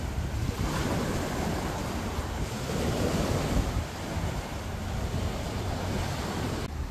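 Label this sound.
wind and surf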